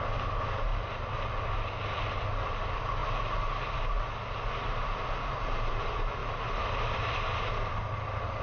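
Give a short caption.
A motorcycle engine running steadily while riding along, mixed with wind rushing past the camera's microphone.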